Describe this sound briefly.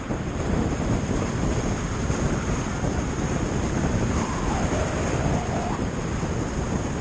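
Motorcycle riding at road speed: steady wind rush over a bike-mounted camera with the engine running underneath.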